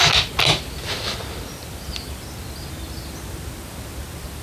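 A few sharp metallic clicks in the first second as the bolt of a suppressed Tikka T3 bolt-action rifle is worked and closed, then quiet outdoor background as the rifle is aimed.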